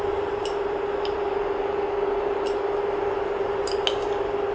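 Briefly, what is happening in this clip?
Induction cooktop humming steadily with a faint whir under a pan of vinegar and water as it heats, with a few faint clicks of a metal spoon against the sugar jar and the pan.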